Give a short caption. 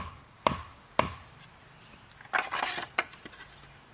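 Split bamboo stakes being driven into the earth with blows from a hatchet head.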